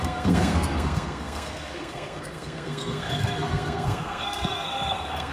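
A volleyball struck hard on the serve, then a second ball contact about a second later, over the steady noise of an arena crowd.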